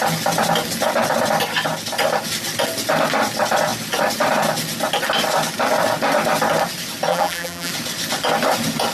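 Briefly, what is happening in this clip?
Food sizzling as it fries in a steel wok, with a spatula scraping and clinking against the pan as it is stirred.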